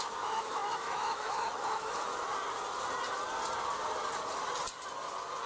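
A house full of caged laying hens clucking and calling together in a dense, overlapping chorus, with sharp clicks scattered through it. The level drops a little about five seconds in.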